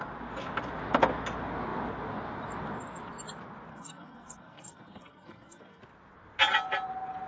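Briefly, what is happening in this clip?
Hand-cranked bench ring roller bending a steel bar into a ring: metal clicks and clanks from the bar and rollers over a steady rolling noise.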